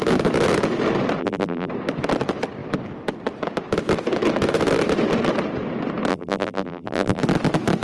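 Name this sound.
fireworks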